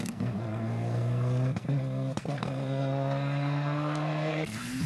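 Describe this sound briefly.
Several rally cars in turn revving hard through a loose-surface corner: engine pitch climbs steeply, cuts off and falls again with each gear change and lift.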